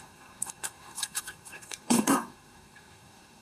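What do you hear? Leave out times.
Large metal tailor's shears cutting folded ribbon: a scatter of small clicks from the blades and handling.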